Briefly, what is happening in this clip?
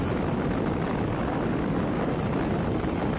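Steady wind rumble on the microphone mixed with the running noise of a two-wheeler riding along a paved road.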